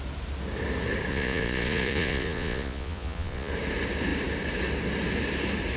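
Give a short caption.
A person breathing slowly and audibly as if asleep, close to the microphone.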